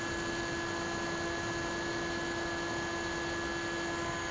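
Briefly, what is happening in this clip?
The electric RC plane's brushless motor and 9x6 propeller run at steady cruise throttle, a constant whine and hum over rushing airflow noise, as heard from a camera mounted on the plane itself.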